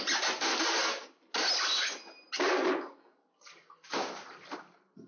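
Large whole fish being handled on a wet tiled floor and platform scale: several loud, irregular scraping bursts, each about half a second to a second long.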